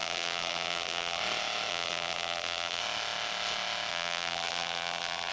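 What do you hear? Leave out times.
Rat-rod hearse's engine held at high revs during a burnout, its rear tyres spinning and smoking on the pavement.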